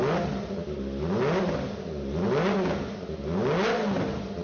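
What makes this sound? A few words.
motorcycle engine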